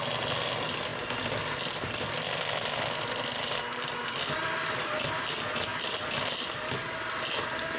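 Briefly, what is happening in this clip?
Electric hand mixer running steadily, its beaters creaming butter, brown sugar and eggs into cake batter, with a steady high motor whine and the beaters knocking in the bowl now and then.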